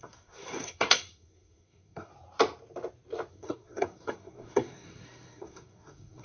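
Handling noise from a Swan F16 electric knapsack sprayer's plastic tank and red control panel: a run of irregular sharp clicks and knocks as the panel is worked on and pressed into place, with a short rustling swish about a second in.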